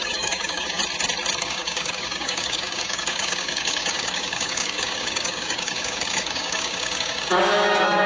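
A steady mechanical running noise, engine-like. Near the end, a fire alarm diaphone horn sounds one loud, low-pitched blast of about a second, part of a coded signal.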